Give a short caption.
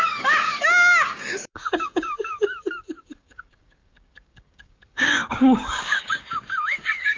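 People laughing hard, in loud bursts that trail off in a falling series of laughs.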